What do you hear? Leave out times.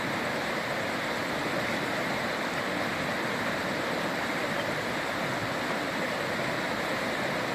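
River water rushing steadily over rocks in shallow rapids, a constant hiss with no change in level.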